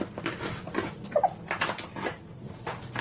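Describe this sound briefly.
A dog ripping and chewing apart a cardboard box: repeated sharp tearing and crinkling of cardboard.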